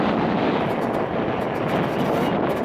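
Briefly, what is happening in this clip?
Yamaha Banshee quad's twin-cylinder two-stroke engine under throttle, its note climbing in pitch in short rising steps.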